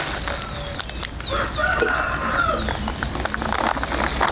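A rooster crowing once, about two seconds in, lasting about a second, over a steady low background hum.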